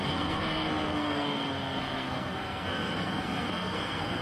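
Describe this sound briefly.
Yamaha MT-15's 155 cc single-cylinder engine pulling hard through the gears. The note rises.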